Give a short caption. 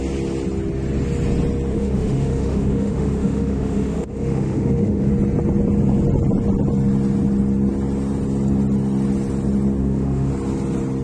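Motorboat engine running at a steady pitch as the boat moves across the water, with the rush of water and wind against the hull.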